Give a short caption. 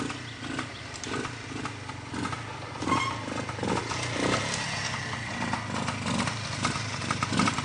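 Vintage trials motorcycle engine pulling at low revs in short throttle bursts.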